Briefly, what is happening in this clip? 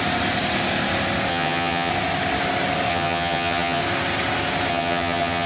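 Cast stretch film extrusion line running: a steady machine hum with a constant mid-pitched whine over even hiss.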